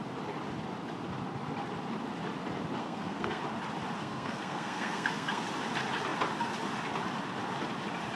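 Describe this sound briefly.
Hailstorm with rain: a steady hiss of downpour sprinkled with many small ticks of half-inch hailstones striking grass and a concrete patio.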